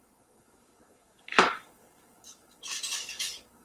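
Handling noises while a topknot bun is being pinned: a single sharp knock about one and a half seconds in, then a brief hissing rustle a little before three seconds that lasts about half a second.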